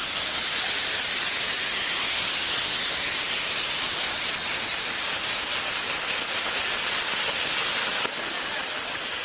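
Fireworks mounted on a castillo (a tall pyrotechnic tower) burning, giving a steady, loud hiss with a fine crackle of showering sparks.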